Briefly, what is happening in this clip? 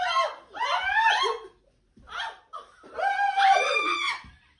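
A woman screaming in fright: a long, high shriek, shorter cries.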